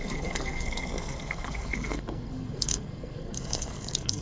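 A thin stream of liquid trickling into the neck of a glass beer bottle, faint and steady, stopping about two seconds in. A few faint clicks follow.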